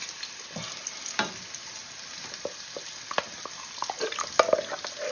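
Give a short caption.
Sausage sizzling in hot oil in a frying pan, a steady hiss.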